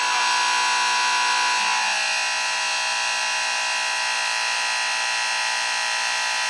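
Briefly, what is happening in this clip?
VEVOR 2 HP oil-free air compressor running with a steady whine, filling its tank past 100 PSI toward its 125 PSI automatic cut-off.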